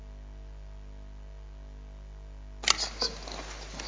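Steady electrical hum from the courtroom sound system for about three seconds, then a sharp click followed by scattered light clicks and rustles.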